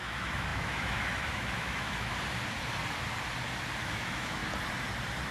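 Steady outdoor ambient noise: an even rush with a low rumble underneath.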